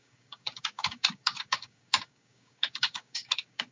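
Typing on a computer keyboard: two runs of quick keystrokes with a short pause between them.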